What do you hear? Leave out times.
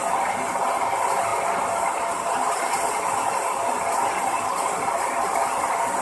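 Tyre stretch wrapping machine running steadily as its ring shuttle turns through a bicycle tyre, winding film around it, with a continuous, even mechanical noise of the gear and roller drive.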